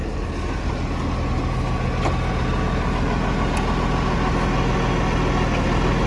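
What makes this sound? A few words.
tractor engine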